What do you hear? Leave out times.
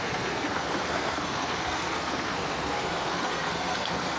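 Small mountain creek running steadily over rocks and little cascades into a pool.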